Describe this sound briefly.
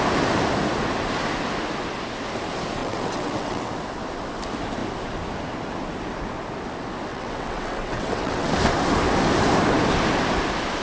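Ocean waves washing in.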